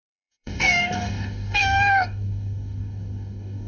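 Cat meowing twice: two short calls about a second apart, each falling in pitch at the end.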